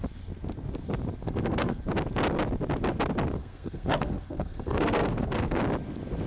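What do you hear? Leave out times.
Heavy wind buffeting the camera's microphone: a loud, low rumble that gusts and dips throughout.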